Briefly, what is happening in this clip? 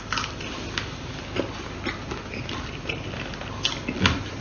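Close-up eating of crispy fried chicken by hand: repeated crunchy bites and chewing, with the crackle of the crisp skin and meat being torn apart.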